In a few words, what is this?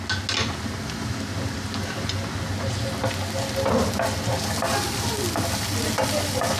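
frying onion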